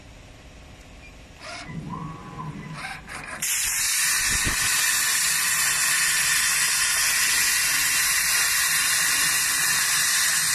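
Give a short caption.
CNC plasma cutter's torch cutting circular holes in steel plate.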